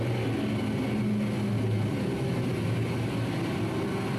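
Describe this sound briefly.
Radial aircraft engines and propellers running steadily, a continuous deep drone whose tone shifts a little now and then.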